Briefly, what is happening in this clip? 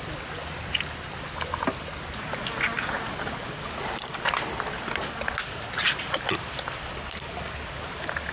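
Snail shells and crab shells clicking and knocking against each other and the metal wok as they are set in place by hand, in short irregular taps. Behind them, a steady high-pitched insect drone.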